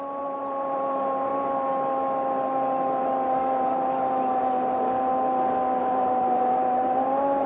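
A single voice holding one long shouted note over the noise of a stadium crowd; the note bends down in pitch as it ends near the end.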